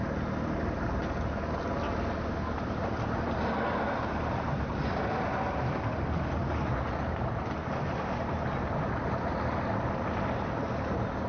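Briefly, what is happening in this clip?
Outboard motor idling steadily as a center-console boat moves at low speed, a constant low hum, with wind buffeting the microphone.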